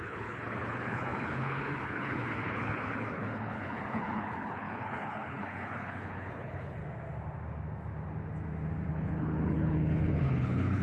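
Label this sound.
engine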